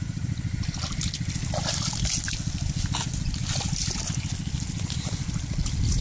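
Shallow muddy water sloshing and trickling as feet and hands move through it, with the loudest splashes about two seconds in and again near the end, over a steady low hum.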